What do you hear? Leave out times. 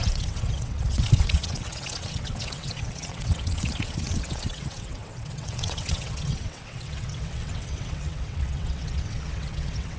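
Small garden fountain running on a submersible pond pump: water from a waterbell nozzle, and in turn from a water-spray nozzle, splashing and trickling steadily onto a bed of white stones.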